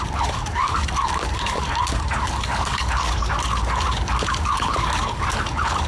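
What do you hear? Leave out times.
Thin cable jump rope whirring through the air in repeated side swings and crossovers, a rhythmic pulsing whir, with a few sharp clicks of the rope.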